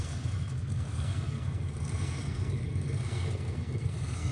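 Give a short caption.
Modified cars' engines rumbling at low speed in a slow street cruise, with some revving.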